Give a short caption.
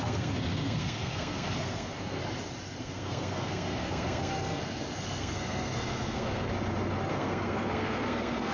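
InterCity 125 High Speed Train pulling away: the diesel engine of the leading Class 43 power car drones as it passes.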